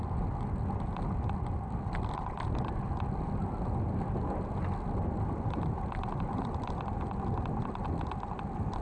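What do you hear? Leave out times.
City bike rolling along town streets, heard through a handlebar-mounted action camera: steady tyre and rolling noise with rattling and clattering over bumps in the pavement.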